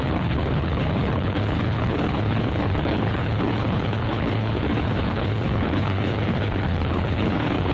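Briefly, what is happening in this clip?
Offshore racing catamaran's engines running at speed, a loud, unbroken drone with a steady, slightly wavering tone, mixed with the rush of wind and water past the boat.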